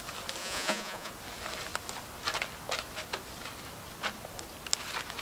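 Footsteps and shuffling in dry leaf litter and twigs on a forest floor, with scattered light crackles, as a cut log is lifted onto a shoulder.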